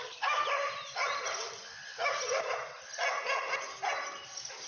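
Dogs barking in four quick, excited bursts of several barks each, with short gaps between.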